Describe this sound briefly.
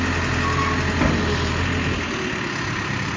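Hydrema 912E dumper's diesel engine running at idle.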